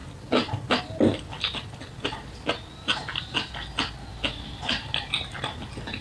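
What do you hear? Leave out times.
Chewing a mouthful of lamb heart and liver with rice, close to the microphone.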